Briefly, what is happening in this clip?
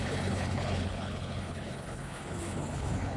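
Light dump truck's diesel engine running steadily.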